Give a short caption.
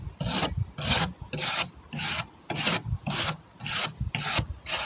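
Wire brush scrubbing the charred surface of wooden table boards in quick back-and-forth strokes.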